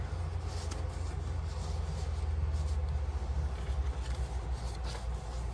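Paper rustling and soft scraping as hands slide a card tag into a paper pocket and turn a page of a thick handmade paper journal, over a low steady hum.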